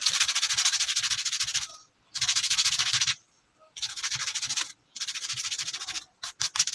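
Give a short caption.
A cotton pad rubbed quickly back and forth over the wooden handle of a meat cleaver, giving a dry, hissy scrubbing.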